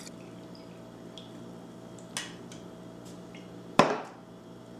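Water trickling from a glass carafe into a glass measuring cylinder, with a light knock a little past two seconds. About four seconds in there is a sharp, loud knock as the glass carafe is set down on the wooden table.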